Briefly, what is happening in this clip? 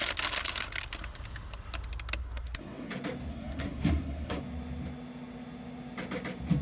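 Printer printing.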